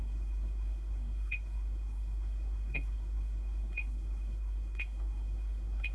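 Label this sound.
survey meter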